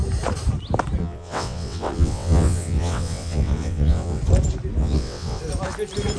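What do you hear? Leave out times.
Footsteps on gravel and broken stone, an irregular series of short scuffs and knocks, with people talking indistinctly in the background.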